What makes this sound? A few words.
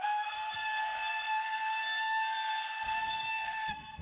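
steam whistle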